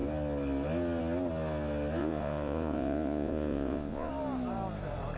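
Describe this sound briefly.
KTM Duke 125's single-cylinder four-stroke engine running at low revs over a rocky track, its pitch rising and falling with the throttle.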